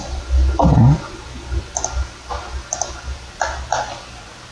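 Computer mouse clicks: a handful of sharp, separate clicks spread through the quiet, two of them close together near the end. About a second in there is a brief low hum of a voice.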